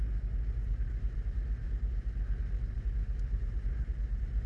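A loud, steady low rumble that flutters rapidly in level, with a faint hiss above it.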